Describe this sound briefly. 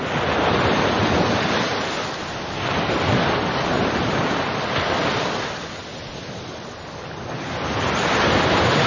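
Sea waves breaking against a seawall and washing over the promenade.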